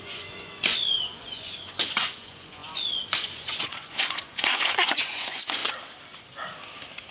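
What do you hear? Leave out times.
Steady high-pitched insect drone with a bird's short falling calls repeated several times.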